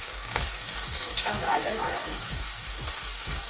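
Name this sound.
frying pan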